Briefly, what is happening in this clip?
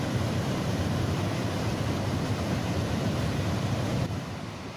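Steady rushing of muddy floodwater pouring through a river dam's open spillway gates, the river in heavy flood.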